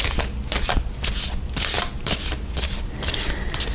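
A tarot deck being shuffled by hand: a continuous run of quick, irregular clicks as the cards are slid and tapped between the hands.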